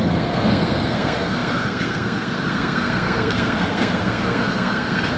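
Hong Kong MTR train running at speed, heard inside the carriage: a steady rumble of wheels on rails and car body. A steady high whine comes in about one and a half seconds in, with a few light clicks.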